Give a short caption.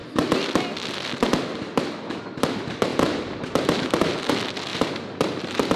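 Aerial fireworks bursting in quick succession.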